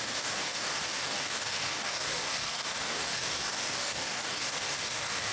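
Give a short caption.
Sawmill in operation.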